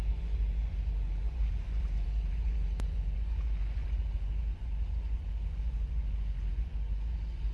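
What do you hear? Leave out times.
Steady low engine rumble with wind and water noise, as heard from a boat on the harbour.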